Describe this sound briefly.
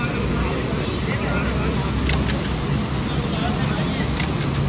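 Steady low rumble of background noise at a cricket ground, with faint distant voices and a few light clicks scattered through it.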